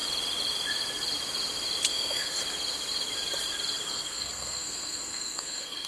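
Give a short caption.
Insect chorus in tropical forest.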